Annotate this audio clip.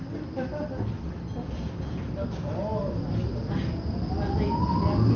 Soundscapes > Urban
Sound of tram moving near a stop in Tampere. Recorded with Apple iPhone 15.
tram, streetcar, transport